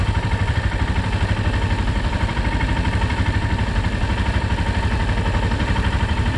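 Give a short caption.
Quad bike (ATV) engine running steadily at an even pitch, with a heavy low rumble underneath and no revving.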